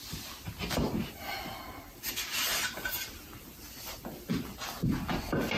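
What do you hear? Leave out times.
Wooden knocks and scraping as wooden pegs and pine shelf boards are fitted into a wooden pegboard: one sharp knock.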